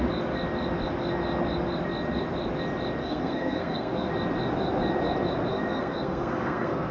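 An insect chirping in quick, even pulses, about four or five a second, which breaks off for a second or so near the end and then starts again. A fainter, slower chirp repeats underneath, over a steady low background rumble.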